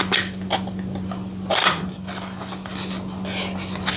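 Paperboard cream carton handled and its tuck flap pulled open: a few light clicks and crackles of card, the loudest about two seconds in, over a steady low hum.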